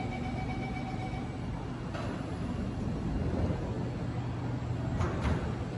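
SMRT C751B metro train closing its doors and pulling away: a short steady warning tone sounds, a knock comes as the doors shut, then the train starts off with a steady low hum that grows stronger.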